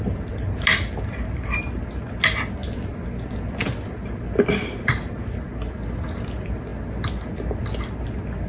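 A metal fork clinking and scraping against a glass dish as food is scooped up: a handful of sharp clicks, the loudest about half a second in. Quiet chewing and mouth sounds come between them.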